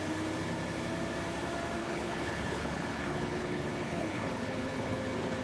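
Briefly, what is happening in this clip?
Interior noise of a LiAZ 5292.22 city bus under way.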